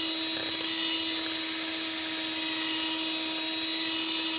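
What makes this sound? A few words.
hand mixer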